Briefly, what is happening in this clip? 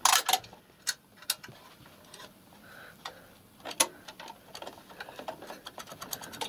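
Light clicks and taps of metal parts as a copper chime whistle is handled and offered up under a miniature steam locomotive's footplate.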